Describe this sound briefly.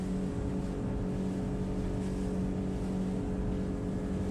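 200 HP Mercury outboard running hard with the boat on plane, a steady engine drone over the rush of water and spray along the hull, heard from inside the helm cabin.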